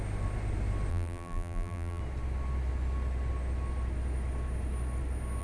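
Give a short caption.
Truck cab interior while driving.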